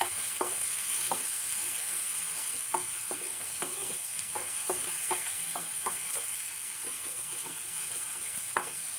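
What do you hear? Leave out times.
Chopped tomato, onion and capsicum sizzling in oil in a metal kadai, with a metal spoon scraping and clicking against the pan as the vegetables are stirred.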